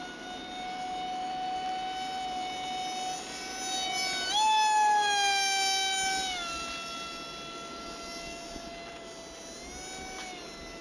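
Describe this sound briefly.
Motor of a homemade radio-controlled model jet whining steadily in flight.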